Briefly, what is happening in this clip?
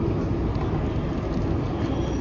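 Steady low hum and rumble of indoor shop ambience.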